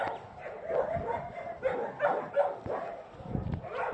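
Small black-and-tan dog yipping and barking, many short calls in quick succession.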